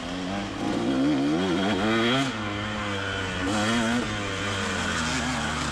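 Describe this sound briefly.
Dirt bike engine under way on a rough trail, its pitch rising and falling again and again as the throttle is opened and closed, with a few sharp knocks from bumps.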